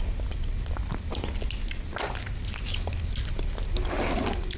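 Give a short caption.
Close-miked eating: a plastic spoon scraping and clicking against a glass dish, with chewing and slurping of soft kheer in between, over a low steady hum.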